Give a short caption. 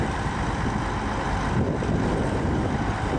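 Hyundai Trago dump truck's diesel engine running steadily while its hydraulic hoist raises the loaded tipper body.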